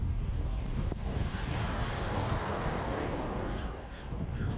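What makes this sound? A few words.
surf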